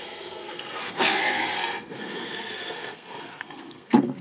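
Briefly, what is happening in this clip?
Hands working in mud and dry earth.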